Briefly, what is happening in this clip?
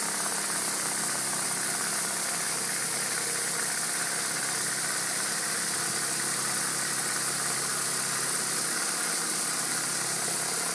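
Steady hiss of high-pressure water jetting from a rotary surface cleaner onto clay roof tiles, over the steady hum of the pressure washer's engine.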